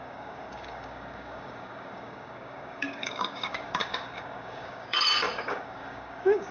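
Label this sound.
kitchen utensils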